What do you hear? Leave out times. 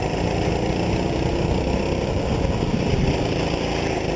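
Go-kart engine heard onboard, its pitch rising and falling again and again as the kart accelerates down the straights and lifts for the corners of a lap.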